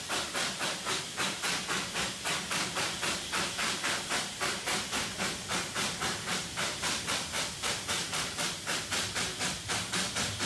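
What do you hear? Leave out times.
Darjeeling Himalayan Railway steam locomotive working hard up the grade with a heavy three-coach train: a quick, even beat of exhaust chuffs over a constant steam hiss.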